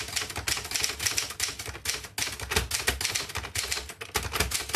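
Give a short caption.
1958 Adler Special manual typewriter being typed on at a fast pace: a rapid clatter of type bars striking the paper, broken by several brief pauses.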